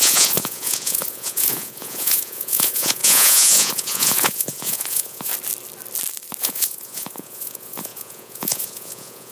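Rustling and scraping handling noise against fabric, with scattered small clicks and one louder rush about three and a half seconds in.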